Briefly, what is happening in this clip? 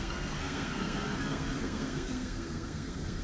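Road traffic: motor vehicle engines running and passing.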